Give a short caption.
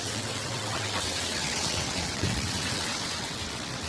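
Steady rushing hiss of heavy rain, with a low rumble of wind on the phone's microphone.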